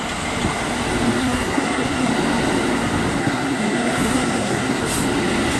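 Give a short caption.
KiHa 85 series diesel railcar train running past at speed.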